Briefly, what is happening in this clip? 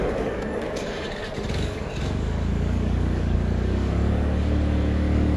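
Riding a motor scooter.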